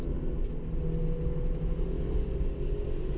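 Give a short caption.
Turbocharged engine of a 1992 Mazda 323 being driven hard on a race track, its note rising and falling over and over as it accelerates and lifts, heard from inside the cabin over a steady low road rumble.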